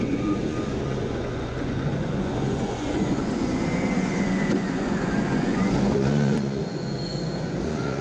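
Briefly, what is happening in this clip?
Diesel engines running steadily.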